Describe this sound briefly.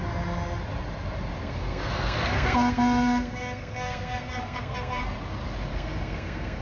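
Lorry air horns sounding as a convoy of heavy trucks passes.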